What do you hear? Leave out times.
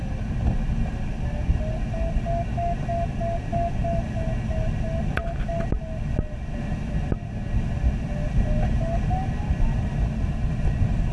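Inside a glider cockpit in flight: a steady rumble of airflow, with the audio variometer's tone wavering slowly up and down in pitch as the lift changes.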